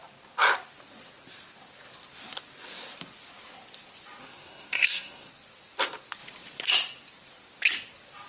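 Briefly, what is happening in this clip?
Zippo-style windproof lighters being handled: metal cases rubbing and knocking in the fingers.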